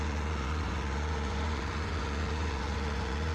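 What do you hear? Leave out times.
Rayco RG50 stump grinder's engine running steadily under load while its cutter wheel grinds out a stump.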